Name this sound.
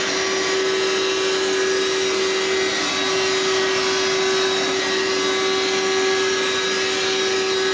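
carpet cleaner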